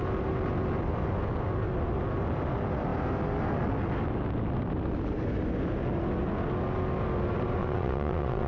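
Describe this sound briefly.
Dirt-track race car's engine running hard under racing load, heard from inside the cockpit. Its pitch falls and rises slightly as the throttle changes.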